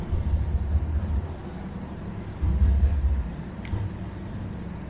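Wind buffeting the microphone in two strong low gusts over a steady low rumble, with a single sharp click about three and a half seconds in.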